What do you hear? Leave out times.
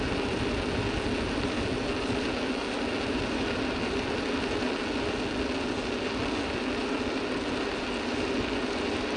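Steady riding noise of a mountain bike on asphalt, picked up by a camera mounted on the bike: tyres and drivetrain running with a mechanical rattle.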